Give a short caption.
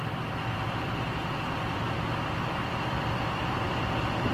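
DR class 112 (V 100) diesel-hydraulic locomotive running slowly toward the listener. Its diesel engine makes a steady low drone that grows gradually louder as it approaches.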